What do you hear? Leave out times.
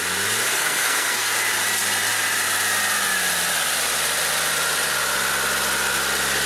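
Land Rover Defender diesel engines pulling slowly up a rough track close by, one vehicle after another. The engine pitch rises and falls with the throttle over a loud steady hiss.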